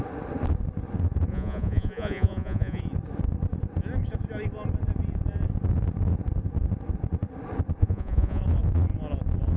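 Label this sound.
wind noise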